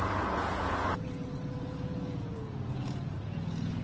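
Outdoor background noise: a loud, even rush that cuts off suddenly about a second in, giving way to a quieter low, steady engine-like hum with a faint falling whine.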